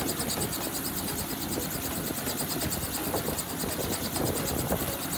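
Small helicopter running on the ground with its main rotor turning, giving a steady, rapid, even chop.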